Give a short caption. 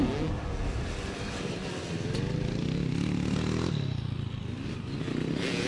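Honda CR250's single-cylinder two-stroke motocross engine being ridden hard, its revs sweeping up and down repeatedly.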